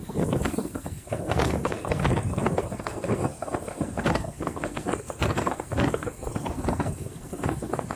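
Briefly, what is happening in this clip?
Wind buffeting the microphone of a camera on a moving motorcycle, in loud, irregular gusts over the motorcycle's engine and tyre noise.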